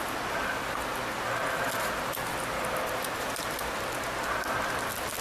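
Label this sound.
metal pick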